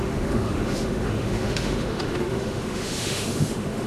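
Steady low engine and road rumble of a Suzuki car, heard inside the cabin while it drives, with a brief hiss about three seconds in.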